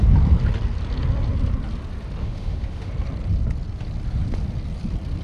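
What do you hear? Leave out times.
Wind buffeting the microphone, an uneven low rumble, with a few faint clicks.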